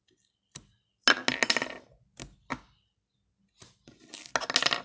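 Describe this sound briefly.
Hands kneading and stretching sticky homemade slime: a series of short crackles and clicks.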